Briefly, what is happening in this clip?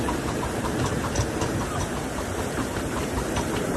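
Miniature steam train running on its track, the carriage wheels rumbling and clicking over the rails.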